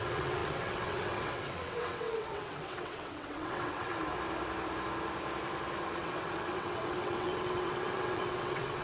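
Interior noise of a vintage single-deck bus under way: the engine and drivetrain run steadily under the rumble of the moving bus. The engine note drops and picks up again about two and a half to three and a half seconds in.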